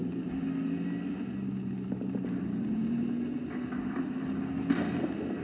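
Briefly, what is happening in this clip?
Jeep engine running and revving, its pitch stepping and gliding up and down.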